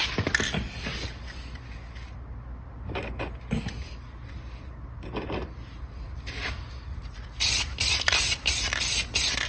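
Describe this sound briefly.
Aerosol spray paint can hissing in a string of short bursts, spraying light coats of paint onto small die-cast toy truck bodies.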